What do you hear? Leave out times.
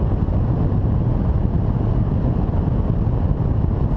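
Steady in-flight rush of a high-wing light aircraft: wind buffeting the wing-mounted camera's microphone over the drone of the engine and propeller.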